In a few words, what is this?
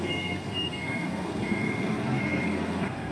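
forklift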